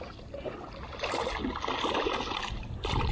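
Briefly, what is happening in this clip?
A hooked fish thrashing and splashing at the water's surface close beside a small boat, in repeated irregular bursts.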